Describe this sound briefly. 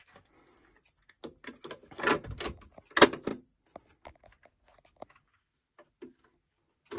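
Mechanical clicks and clunks from the piano-key cassette buttons of a National Panasonic RQ-551LJS boombox being pressed. The clicks are scattered.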